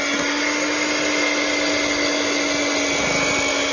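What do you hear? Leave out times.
Electric hand mixer running steadily at speed, its beaters spinning through chocolate cake batter in a stainless steel bowl: a constant motor hum with a fainter high whine above it.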